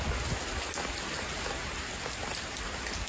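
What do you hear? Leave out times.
Steady rain falling, an even hiss sprinkled with many small drop ticks.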